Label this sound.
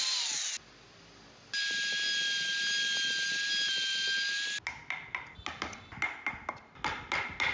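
sander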